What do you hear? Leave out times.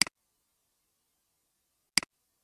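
Computer mouse button clicking.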